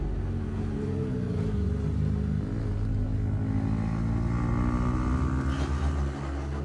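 Sport motorcycle engines running hard through a bend, their pitch sliding down and up. About six seconds in, a scraping hiss as the TVS Apache RR 310 goes down and slides along the asphalt.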